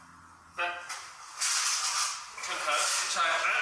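Metal armour plates and aluminium chainmail scraping and clinking as a breastplate is worked up and lifted off over the head, growing louder toward the end. Short straining vocal sounds come with the effort.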